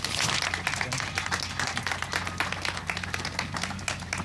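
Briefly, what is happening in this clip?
Audience applauding.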